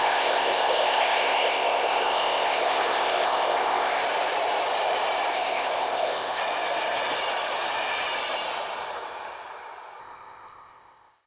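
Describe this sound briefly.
EP07 electric locomotive and its PKP Intercity passenger coaches passing at speed.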